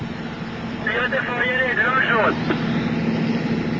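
Steady low hum with faint voices in the distance from about a second in to past the middle. No rocket ignition is heard: the launch has failed to go after the fire command.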